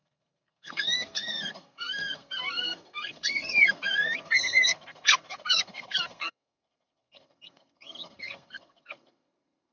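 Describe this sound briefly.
Newborn puppies whimpering and squealing: a rapid string of short, high-pitched cries that rise and fall.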